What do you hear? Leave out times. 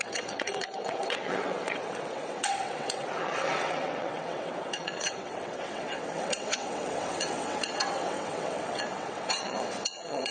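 Steel wrenches clinking against the steel knife bolts and rotor of a plastic granulator as the knife bolts are fitted and tightened. Many sharp metallic clicks come at irregular intervals.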